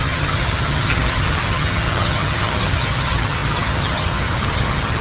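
Small birds chirping over a steady outdoor hiss and low rumble.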